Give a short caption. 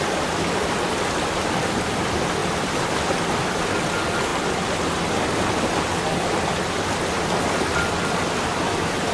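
Steady rush of a waterfall's cascades pouring over rock.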